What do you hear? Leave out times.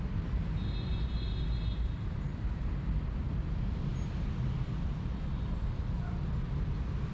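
Road traffic from cars and motorcycles passing, a steady low rumble throughout.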